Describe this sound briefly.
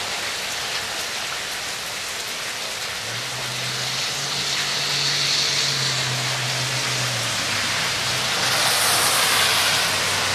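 Steady rain pattering on wet rocks, leaves and running water.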